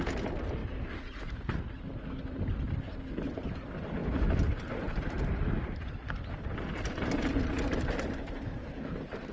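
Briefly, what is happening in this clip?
Mountain bike riding down a dirt flow trail.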